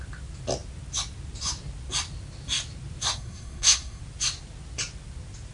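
African grey parrot mimicking a dog's sniffing: a run of about nine short, quick sniffs, roughly two a second, the loudest a little past the middle.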